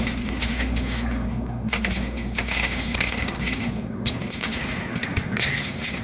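Chocolate sprinkles shaken from a small jar, pattering in many quick light ticks onto a frosted cake. A low steady hum runs underneath.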